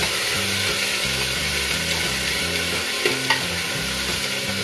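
Chopped vegetables sizzling in hot oil in an aluminium pressure cooker while a ladle stirs them, with a brief clink of the ladle on the pot about three and a half seconds in.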